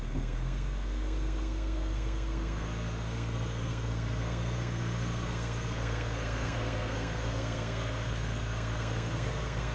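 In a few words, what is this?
car engine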